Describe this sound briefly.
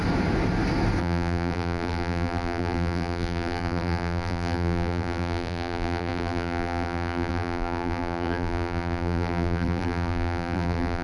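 Steady running noise of a JR Sanyo Line train, heard from inside the carriage while under way: an even rumble of wheels on rail with a constant hum.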